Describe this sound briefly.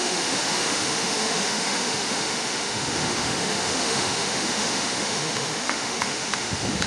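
Steady rush of ocean surf washing against the rocks below the cliff, with faint scattered voices.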